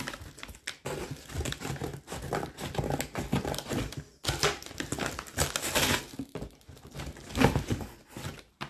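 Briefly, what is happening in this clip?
Cardboard box flaps and paper packing being torn open and crumpled by hand, an irregular run of rustling, crinkling and ripping.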